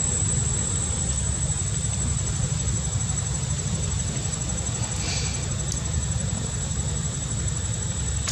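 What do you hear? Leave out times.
Insects droning with one steady high-pitched tone over a low rumble.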